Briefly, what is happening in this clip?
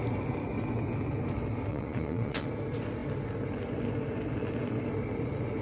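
Steady rushing hiss of a gas stove burner heating coffee in a copper cezve.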